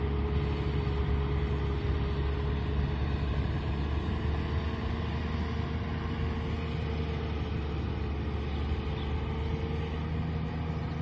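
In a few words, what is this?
tractor engine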